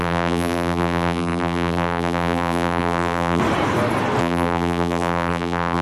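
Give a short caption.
Steady city street traffic noise mixed with the indistinct talk of a crowd gathered on the pavement.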